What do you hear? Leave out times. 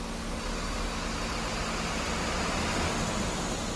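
A diesel engine idling steadily, with a constant low hum.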